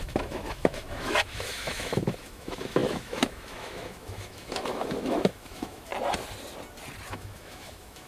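Handling noises of a stiff rubber WeatherTech rear floor liner being laid over the center hump and pressed into place in the footwell: irregular scrapes, rubs and short taps and knocks.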